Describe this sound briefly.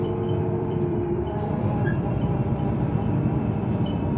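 Ride noise inside a moving articulated city bus.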